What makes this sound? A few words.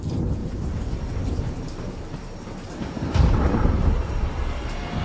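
thunderstorm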